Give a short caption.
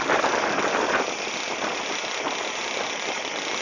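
A small engine running with a steady mechanical hum.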